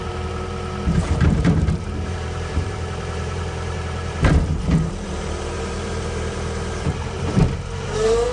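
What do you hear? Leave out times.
John Deere 318 skid steer's diesel engine working under load while pushing through brush, its pitch sagging and recovering as the load changes. A few sharp knocks and cracks come from branches and the bucket.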